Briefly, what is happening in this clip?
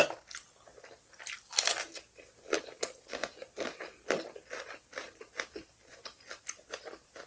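Close-up eating sounds: a person chewing crunchy food, among it a raw green chili pepper, with many small crisp crunches.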